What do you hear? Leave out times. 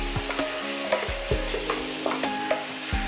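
Onion-tomato masala with ground spices sizzling in oil in a nonstick pan.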